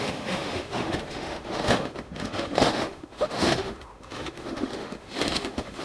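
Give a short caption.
Livestock feed being poured from a plastic feed bag into a bin, with the bag rustling and crinkling as it is handled and shaken empty.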